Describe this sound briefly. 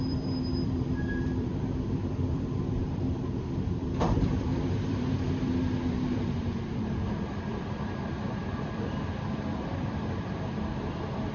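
Dubai Metro train running on the rails with a steady rumble and electric whines falling in pitch as it brakes.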